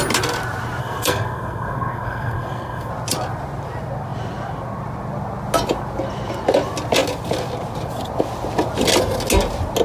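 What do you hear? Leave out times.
Metal clinks and clanks of a tin hurricane oil lantern being handled and lit.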